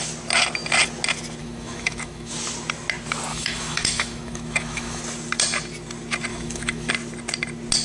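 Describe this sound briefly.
Small metal clicks, taps and scrapes as carburetor parts are handled and a tight-fitting part is worked into its casting by hand. It goes in hard and won't slip down into place. A few sharp clicks stand out, and a steady low hum runs underneath.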